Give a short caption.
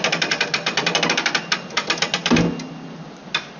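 Hand hoist hung from a wooden log tripod ratcheting as a log is winched up, with its pawl giving rapid, even clicks in long runs and a couple of short pauses.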